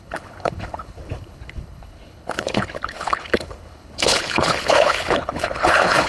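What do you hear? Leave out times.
Water sloshing and splashing.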